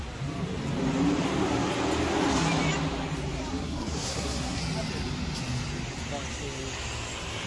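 A car engine running in busy city-street traffic, loudest in the first few seconds, with people's voices around it.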